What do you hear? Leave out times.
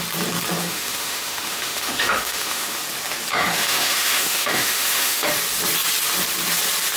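Minced meat and onions sizzling in a stainless steel frying pan, with a wooden spatula stirring and scraping against the pan.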